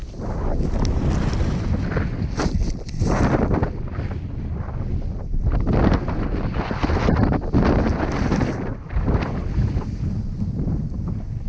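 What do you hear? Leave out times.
Wind buffeting an action-camera microphone as a snowboard rides through deep powder snow.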